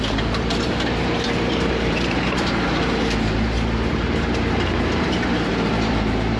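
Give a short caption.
Stock Jeep Rubicon running steadily as it drives the trail.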